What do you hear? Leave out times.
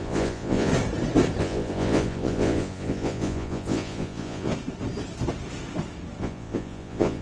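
Wheels of a moving Pakistan Railways express passenger coach clattering over rail joints and junction points, with a steady running rumble.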